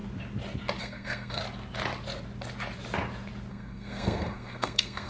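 An adult dog and a puppy play-wrestling on a wooden parquet floor: scuffling, mouthing and the scattered clicks and scrapes of claws and bodies on the wood. A steady low hum runs underneath.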